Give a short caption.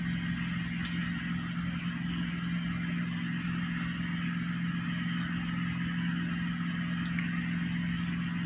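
A steady low mechanical hum, unchanging throughout.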